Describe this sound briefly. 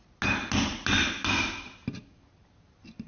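Sharp clicks and clatter of hard plastic parts being handled as terminals are pressed into a blower fan control module's connector housing.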